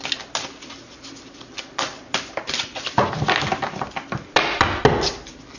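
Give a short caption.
A deck of oracle cards being shuffled by hand, an irregular run of soft card slaps and clicks as packets drop into the deck.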